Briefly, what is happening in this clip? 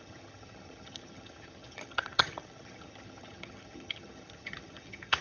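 A cat crunching dry kibble: crisp crunches in irregular clusters.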